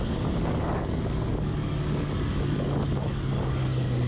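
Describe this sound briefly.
Italika RT200's 200 cc single-cylinder engine, heard from the rider's seat.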